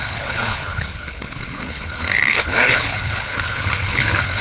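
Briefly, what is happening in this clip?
Yamaha YZ250 two-stroke motocross bike engine, heard from the rider's helmet, revving hard with its pitch rising and falling over and over as the throttle opens and closes and the gears change.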